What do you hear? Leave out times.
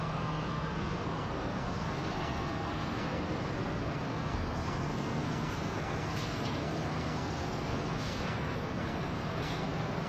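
Large sawmill machinery running: a loud, steady mechanical din of chain conveyors, roll cases and saws.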